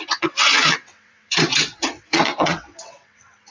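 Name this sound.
sewing machine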